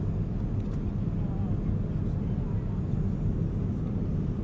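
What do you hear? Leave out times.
Steady cabin noise of a Boeing 787 Dreamliner in flight: engine and airflow noise as a constant low rush that does not change.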